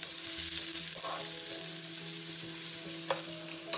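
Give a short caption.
Garlic, onion and red chili sizzling in hot oil in a wok as they are stir-fried, with a steady hiss and scattered sharp knocks and scrapes of the stirring utensil against the wok, about eight in all. A steady low hum runs underneath.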